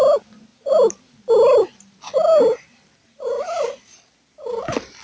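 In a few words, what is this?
cat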